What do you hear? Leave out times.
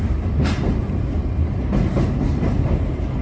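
Sagano Romantic Train running through a tunnel, heard from on board: a loud steady rumble of wheels on rail, with a faint click or two.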